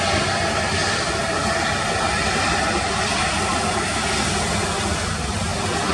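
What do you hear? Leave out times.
Boeing 787's twin turbofan engines at takeoff thrust as the airliner accelerates down the runway: a loud, steady jet noise with a deep rumble underneath.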